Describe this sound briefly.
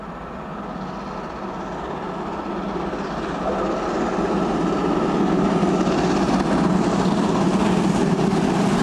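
VR Class Hr1 steam locomotive no. 1009 approaching and running through a station with its train.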